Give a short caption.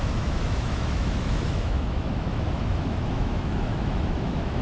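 Large waterfall rushing over boulders: a loud, steady rush of white water.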